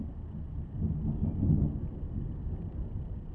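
Low rumble of a thunderstorm, swelling about one and a half seconds in.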